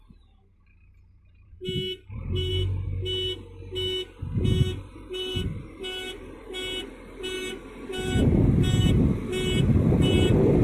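JCB 3DX backhoe loader's reversing alarm beeping about twice a second as the machine backs up, starting about one and a half seconds in, over its diesel engine. The engine gets much louder about two thirds of the way through.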